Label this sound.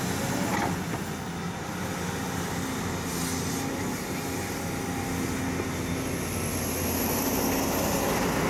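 excavator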